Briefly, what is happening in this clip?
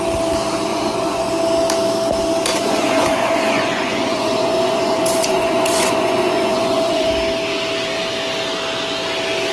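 Vacuum cleaner running steadily with a held whine. Several times it gives short crackling rattles as crunchy debris is sucked up.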